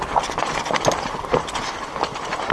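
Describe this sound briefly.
Surly Moonlander fat bike rolling over loose rock.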